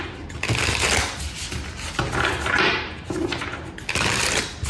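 A deck of cards being shuffled by hand, in three short rustling bursts about a second and a half apart.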